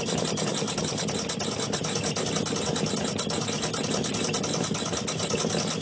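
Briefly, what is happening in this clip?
Several small model Wig-Wag steam engines running together on the bench, a fast, even chuffing of exhaust puffs.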